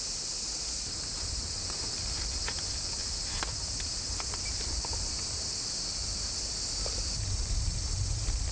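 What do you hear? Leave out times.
Steady high-pitched chorus of insects in woodland, with a low rumble of wind on the microphone and a few faint clicks of wood being handled.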